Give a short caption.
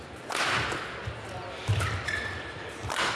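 Badminton rally: two sharp racket strikes on the shuttlecock.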